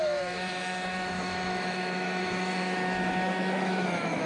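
RC airboat's motor and air propeller running at high speed as the boat skims across the water, a steady buzzing whine whose pitch dips slightly near the end.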